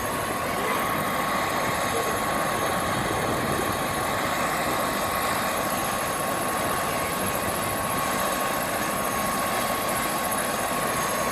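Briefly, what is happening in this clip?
Helicopter running on the ground with its rotor turning, warming up for take-off: a steady noise of rotor and engine with a constant high whine over it.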